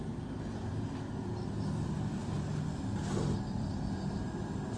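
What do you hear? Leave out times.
Steady rumble of road traffic passing the open shop front.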